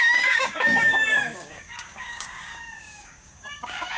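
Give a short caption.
Roosters crowing several times.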